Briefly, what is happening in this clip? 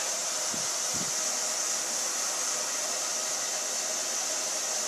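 Handheld hair dryer blowing steadily.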